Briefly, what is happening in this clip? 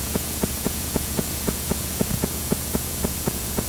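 Blank stretch of videotape playing back.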